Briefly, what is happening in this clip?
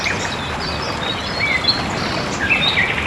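Several songbirds chirping and trilling on and off over a faint, steady outdoor hiss.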